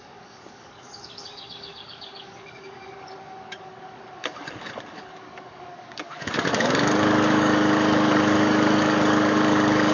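Craftsman M260 push mower's single-cylinder four-stroke engine, pull-started: it catches about six seconds in and runs steadily for a little under five seconds. Near the end it winds down fast with a falling pitch, the flywheel brake and ignition ground stopping it as the safety bail is let go, a sign that the new brake cable works.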